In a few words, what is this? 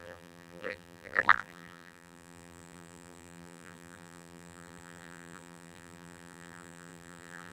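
water splashing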